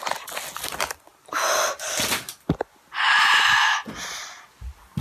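A boy gasping and huffing hard through an open mouth in several loud breaths, the longest about three seconds in, from the burn of spicy hot Cheetos. There are a few handling clicks on the phone.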